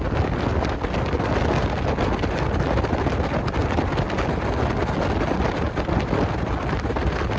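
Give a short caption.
Steady wind rush on the microphone of an open Willys CJ3A Jeep travelling fast downhill, over the running of its four-cylinder Go-Devil flathead engine.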